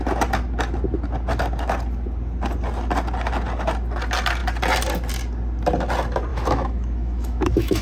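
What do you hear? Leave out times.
Small metal action-figure chain clinking and jingling as it is handled and laid on a wooden table, with irregular light clicks of a clear plastic blister tray and small plastic weapon pieces, over a steady low electrical hum.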